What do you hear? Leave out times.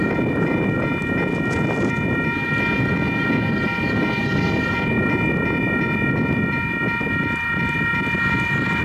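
Diesel locomotive air horn held in one long steady chord, sounding for a road grade crossing, over a loud low rumble.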